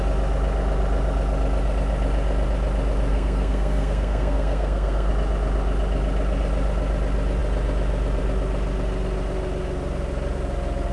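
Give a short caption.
John Deere tractor's diesel engine running steadily as the tractor creeps forward with a heavy load on its front loader.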